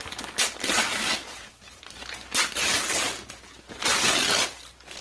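Brown kraft packing paper crinkling and being torn as it is pulled off a wrapped potted plant, in several separate bursts.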